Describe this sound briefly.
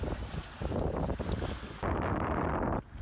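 Wind buffeting the microphone over the wash of water along the hull of a Sea Pearl 21 sailboat under way in choppy seas.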